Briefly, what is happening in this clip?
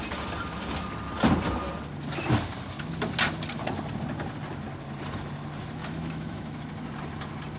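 Side-loader garbage truck running steadily while its automated arm lifts and tips wheeled carts into the hopper.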